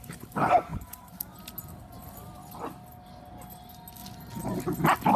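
Puppies barking while playing: one bark about half a second in, then two louder barks close together near the end.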